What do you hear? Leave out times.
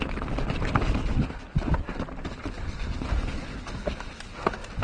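Mountain bike descending a wet, rocky trail at speed: a steady rush of tyres through mud and wind, with frequent knocks and rattles as the wheels hit stones.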